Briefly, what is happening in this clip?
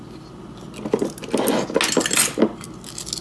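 Metal measuring spoons clinking.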